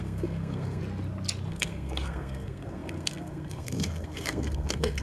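People biting and chewing roast chicken and sel roti: irregular crisp bites and clicks over a low, steady hum.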